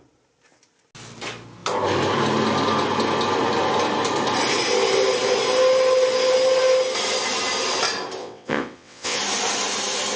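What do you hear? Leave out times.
Power tools cutting steel stock: several stretches of loud, steady cutting noise separated by short pauses, one of them with a whine that rises and falls.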